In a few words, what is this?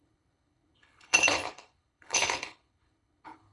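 dishes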